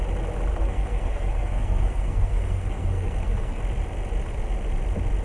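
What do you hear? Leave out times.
Steady low engine rumble inside a truck cab creeping along in stop-and-go traffic.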